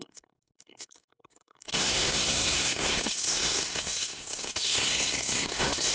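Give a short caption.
A few faint clicks of parts being handled on a small engine.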